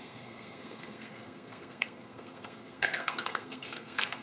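Instant tea packet being handled over a stainless steel cup: a soft rustle, then a run of sharp crinkles and clicks from about three seconds in.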